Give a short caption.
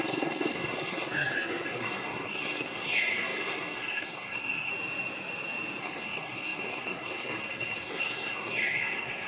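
Steady high-pitched insect drone.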